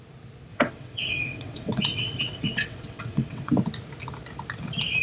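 Computer keyboard typing: irregular quick key clicks, starting about a second in. A few short high-pitched tones sound at the same time, from a source that cannot be identified.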